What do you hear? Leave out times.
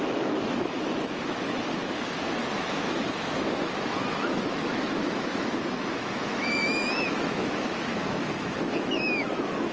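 Ocean surf breaking and washing up the beach, a steady rush of waves.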